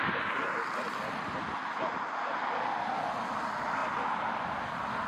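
Jet airliner engines heard as a steady rushing roar.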